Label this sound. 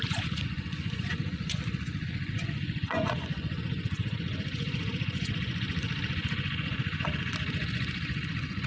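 water pump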